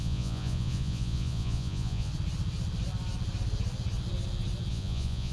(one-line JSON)
{"title": "Pinegarden 松園別館, Hualien City - Cicadas sound", "date": "2014-08-27 18:12:00", "description": "Cicadas sound, Traffic Sound, The weather is very hot\nBinaural recordings", "latitude": "23.98", "longitude": "121.62", "altitude": "32", "timezone": "Asia/Taipei"}